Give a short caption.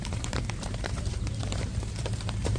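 Rain pattering on the shelter overhead.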